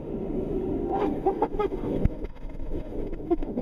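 Whitewater from broken waves rushing and churning around the surfers, with a sharp knock a little past halfway. Short vocal exclamations rise over the surf about a second in and again near the end.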